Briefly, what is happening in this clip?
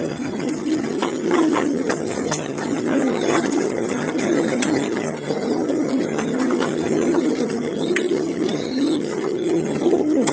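A flock of racing pigeons cooing continuously, many low coos overlapping, with a few short clicks among them.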